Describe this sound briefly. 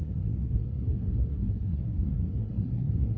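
Airbus A320 cabin noise in flight: a steady low rumble of engines and airflow, with a faint steady hum and a couple of brief faint clicks.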